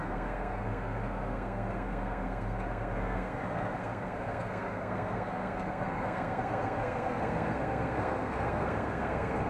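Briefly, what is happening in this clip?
Massey Ferguson 6150 tractor's diesel engine running steadily under load, driving a Welger AP53 small square baler off the PTO while it picks up and bales hay.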